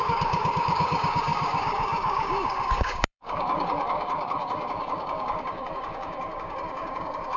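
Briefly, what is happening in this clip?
Small engine of a motorized outrigger fishing boat running steadily under way, with even rapid pulsing.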